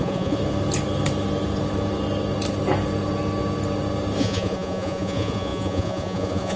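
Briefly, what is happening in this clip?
Small knife clicks and snips as green chillies are cut by hand, a dozen or so scattered through, over a steady low hum.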